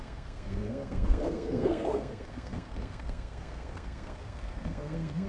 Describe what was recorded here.
at an inn, shortly before dinner's to arrive. I love the choir pieces made by human voices talking to each other leisurely.